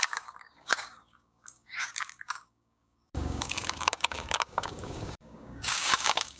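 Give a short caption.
Car tyres rolling over and crushing a string of objects on asphalt, among them a plastic toy figure.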